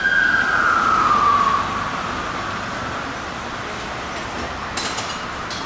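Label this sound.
siren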